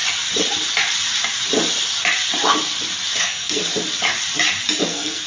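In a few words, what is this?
stir-frying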